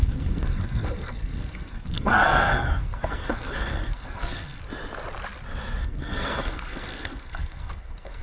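Wind buffeting the microphone, with a hooked trout splashing and thrashing at the surface as it is played in close to shore, the loudest splash about two seconds in and a weaker one later.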